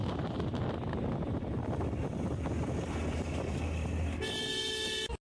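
Wind and road noise from a moving road vehicle with its window open, a steady rumble with a horn sounding for about a second near the end; the sound then cuts off suddenly.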